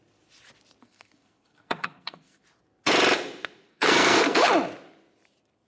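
Impact wrench hammering on the 32mm front axle nut of a Honda Civic: a few light clicks, then two loud bursts of rapid hammering of about a second each, loosening the nut and running it off the axle.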